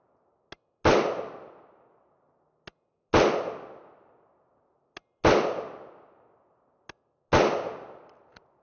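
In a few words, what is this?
rifle gunshot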